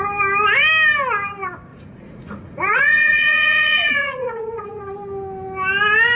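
A cat yowling in two long, drawn-out calls. The first swells and rises in pitch about half a second in. The second starts about two and a half seconds in, dips, then rises again before fading near the end. These are defensive warning yowls at a hand reaching toward it.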